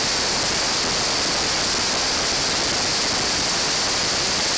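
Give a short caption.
Clone-class go-kart at speed, heard from an onboard camera: a loud, steady rush of wind and engine noise that overloads the microphone, with no distinct engine note standing out.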